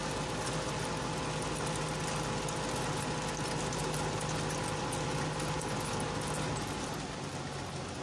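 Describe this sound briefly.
Trabant 601's two-stroke, two-cylinder engine running steadily while the car is under way, heard from inside the car.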